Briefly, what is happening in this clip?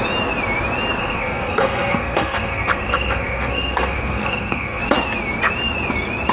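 Tennis balls struck by rackets and bouncing on the court during a rally.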